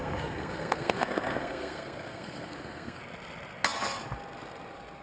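Kick scooter wheels rolling over concrete, fading as the rider moves away, with one sharp clack about four seconds in.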